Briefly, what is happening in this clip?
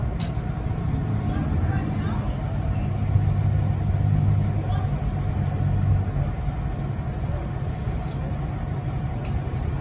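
Fire trucks' diesel engines running at idle: a steady low hum, with a few light clanks of equipment now and then.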